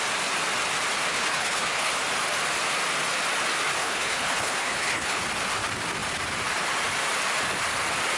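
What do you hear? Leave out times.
Heavy downpour: a loud, steady hiss of rain pouring onto waterlogged ground.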